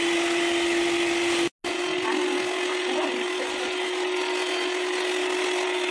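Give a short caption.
Electric hand mixer running at a steady speed, its beaters whisking a white cream mixture in a bowl, with an even motor whine.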